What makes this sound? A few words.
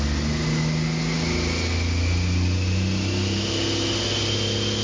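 diesel engine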